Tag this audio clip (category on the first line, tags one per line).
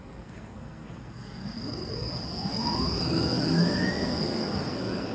Soundscapes > Urban
streetcar
tram